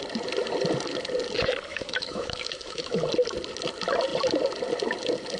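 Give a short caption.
Muffled underwater water noise, a steady rushing and sloshing with scattered crackles and clicks.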